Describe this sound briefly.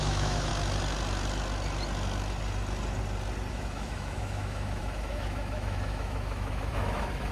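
Tractor diesel engine running steadily under load, a deep, even drone.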